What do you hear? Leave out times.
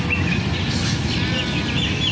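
Small birds chirping and twittering again and again.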